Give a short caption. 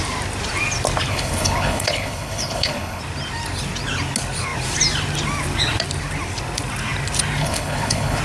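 A large kitchen knife chopping small pieces of partridge on a wooden tree-stump block: sharp knocks of the blade into the wood at irregular intervals.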